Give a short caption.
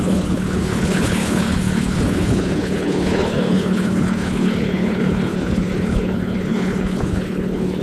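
Jetboat running on the river: a steady pitched hum from its Berkeley jet drive and engine over the rush of water and wind.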